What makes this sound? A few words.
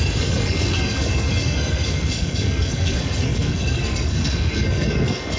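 freight train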